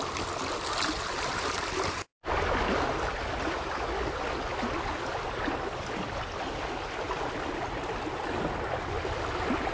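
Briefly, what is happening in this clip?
Small river flowing: a steady rush of running water.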